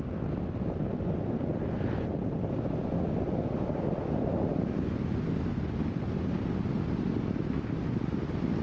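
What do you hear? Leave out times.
Steady wind buffeting on a microphone mounted outside a moving car, mixed with road and tyre noise from the car driving along.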